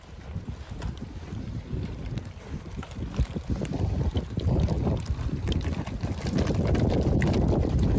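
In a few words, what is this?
wind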